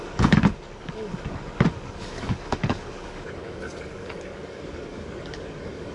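A few knocks and clatters of things being handled in a plastic storage bin, the loudest about half a second and one and a half seconds in, over a steady low background hum.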